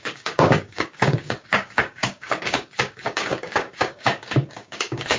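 A deck of oracle cards being shuffled by hand: a fast, continuous run of soft card clicks and slaps, several a second, stopping at the end.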